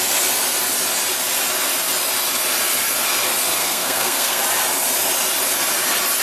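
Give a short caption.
Oxy-fuel torch burning with a steady, rough hiss as its flame is played on a steel pipe.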